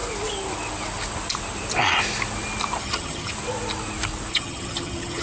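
Mouth clicks and lip smacks of a man eating ripe jackfruit pods, with a sharp click and then a loud short cry falling steeply in pitch about one and a half seconds in. A faint steady low hum follows.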